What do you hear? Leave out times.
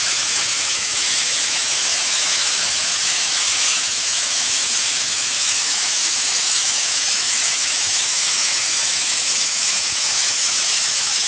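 Steady high hiss of compressed air blowing from a loose compressor hose into a mine tunnel, pushing out the gas so the miners can breathe.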